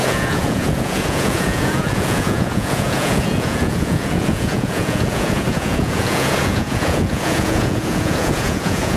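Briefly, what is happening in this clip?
Wind buffeting the microphone on a moving motor boat, over the steady rush of the hull and bow wave cutting through the sea and the low running of the engine.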